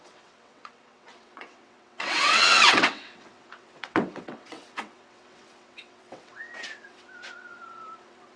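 Handheld power drill running in one short burst of about a second into a wooden slat, its pitch rising as it spins up and falling as it stops. Then scattered knocks and clatter of wood pieces and the drill handled on the workbench.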